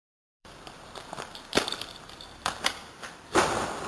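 A short silence, then the camera's own microphone comes in with a steady hiss of outdoor background noise and several sharp knocks, the loudest about three and a half seconds in.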